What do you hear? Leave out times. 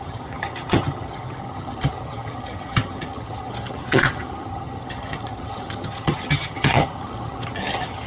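Scattered small clicks and taps of metal tweezers and fingers against a hollow plastic model body as paint masking is picked off it.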